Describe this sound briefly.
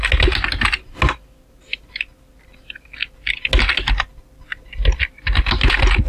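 Typing on a computer keyboard.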